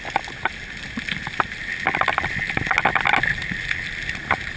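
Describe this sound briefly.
Underwater ambience picked up by a mask-mounted camera in its housing: a steady hiss with scattered small clicks and crackles.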